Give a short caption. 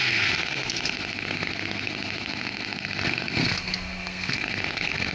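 Kioritz (Echo) 24cc two-stroke brush cutter engine idling.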